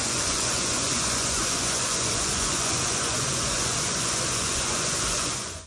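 Steady rushing of water falling down a tiered cascading waterfall, cutting off near the end.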